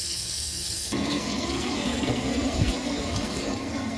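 Tap water running into a bathtub as it fills, a steady rush that turns from a thin hiss into a fuller, deeper pour about a second in.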